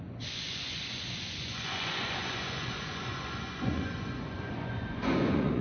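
Loud hiss of compressed air from a subway train's air brakes, starting suddenly about half a second in and slowly fading, then a second surge of noise near the end as the train starts to pull out.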